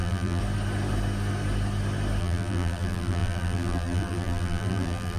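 Hoover Zodiac 12 front-loading washing machine running in its rinse stage: a steady, even hum with no knocks, surges or changes in pitch.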